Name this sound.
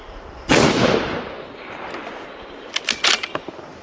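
rifle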